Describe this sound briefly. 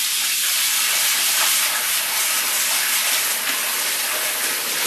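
A wok being rinsed under running water: a few clanks of the pan being handled.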